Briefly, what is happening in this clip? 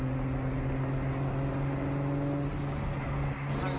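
A sports car's engine drones at a steady, nearly constant speed while pacing alongside.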